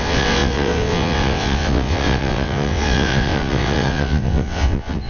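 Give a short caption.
Class 390 Pendolino electric express train approaching and running past at speed.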